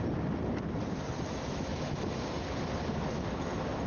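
Wind buffeting the microphone: a loud, steady rumbling rush with no clear tones in it.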